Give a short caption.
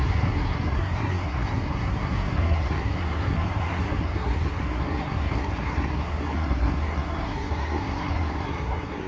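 Electric light rail train pulling away.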